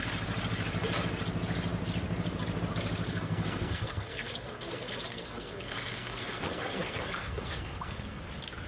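Tap water running and splashing into a steel sink as slippery live eels are rinsed and handled, with small wet slaps and knocks. A low steady hum sits underneath for about the first four seconds.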